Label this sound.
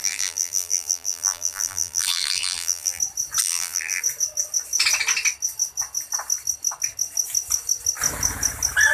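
budgerigar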